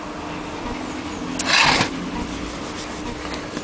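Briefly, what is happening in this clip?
Hands handling an antique Willcox & Gibbs sewing machine and its hand wheel.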